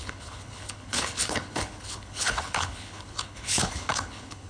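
Oracle cards being handled: a scattering of faint, brief swishes and light clicks as cards are slid and laid down on the spread.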